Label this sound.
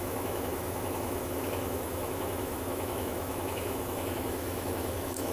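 tattoo machine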